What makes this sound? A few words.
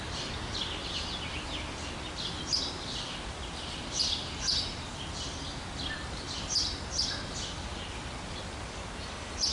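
bird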